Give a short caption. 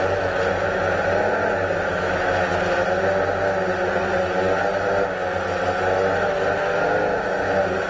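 DJI Phantom quadcopter's electric motors and propellers whirring steadily, heard close up from the GoPro mounted on the drone. The pitch wavers slightly up and down as the motors adjust their speed in flight.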